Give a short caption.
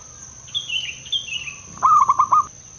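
Male zebra dove cooing.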